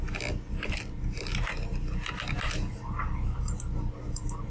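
Keystrokes on a computer keyboard and mouse clicks: several sharp clicks in the first three seconds, then a few fainter ones near the end, over a steady low hum.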